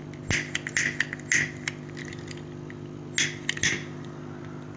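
A handheld gas lighter clicked about six times, four clicks within the first two seconds and two more close together near the four-second mark, as it is struck to light wood chips in a smoke generator.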